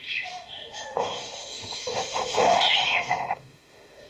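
Budgerigar calling in its wire cage, a run of harsh chirps and squawks over about three seconds, loudest near the end, then stopping abruptly.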